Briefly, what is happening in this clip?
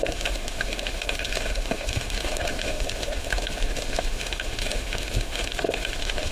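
Water sloshing and rushing around a snorkeler's camera, with scattered faint clicks and crackles.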